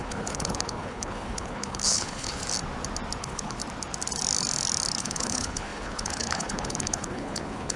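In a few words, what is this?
fishing reel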